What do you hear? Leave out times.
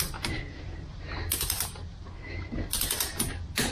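Click-type torque wrench ratcheting in several short runs of quick clicks as it is swung back and forth, tightening a threaded block heater adapter into the cylinder head of a Kubota V3307 diesel engine to 45 ft-lb.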